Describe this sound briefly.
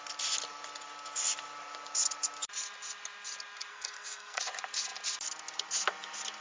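Hand tools working on an old Makita 1800 electric planer as it is taken apart: a string of sharp metallic clicks, clinks and scrapes of pliers and a screwdriver on screws and the metal housing.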